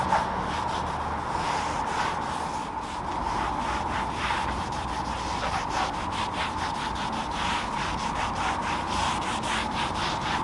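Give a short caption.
Cloth rubbed back and forth over a car's plastic running board and lower trim as a trim coating is wiped on and buffed off: repeated wiping strokes over a steady hum.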